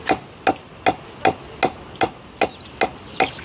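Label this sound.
hammer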